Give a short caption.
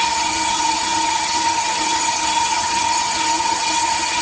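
Industrial horizontal band sawmill running, a steady high whine with a hiss above it that does not change.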